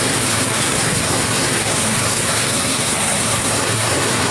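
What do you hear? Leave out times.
Small 3–4 horsepower single-cylinder lawn-tractor engine on a homemade snow tractor, running steadily in two takes.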